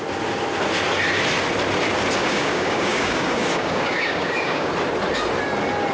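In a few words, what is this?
steam locomotive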